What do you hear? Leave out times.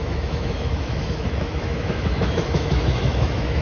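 Autorack freight cars rolling past: a continuous rumble of steel wheels on rail that swells and eases, with scattered clicking over rail joints and a steady whine underneath.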